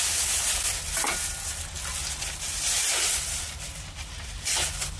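Plastic shopping bag rustling and crinkling as it is handled, in three brief bouts, over a faint steady low hum.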